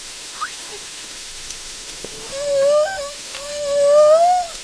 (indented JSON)
{
  "title": "humpback whales, boucan canot, ile de la reunion",
  "date": "2010-09-02 19:30:00",
  "description": "enregistré avec un hydrophone DPA lors du tournage SIGNATURE",
  "latitude": "-21.02",
  "longitude": "55.21",
  "timezone": "Indian/Reunion"
}